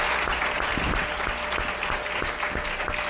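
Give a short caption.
Audience applauding. It starts suddenly, holds steady.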